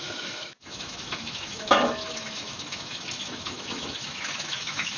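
Pieces of pre-boiled, spice-marinated chicken frying in hot oil in a small pan, with a steady sizzle and crackle as they are turned with a spatula. A short, louder sound comes about two seconds in, and the sound drops out for a moment just before it.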